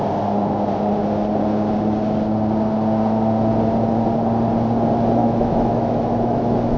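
Sport motorcycle engine running steadily at riding speed, its pitch creeping slowly upward, with wind rushing over the on-bike microphone.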